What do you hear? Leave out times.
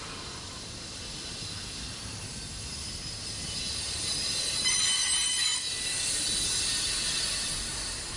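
Passing train: a steady rumble of cars rolling on the rails.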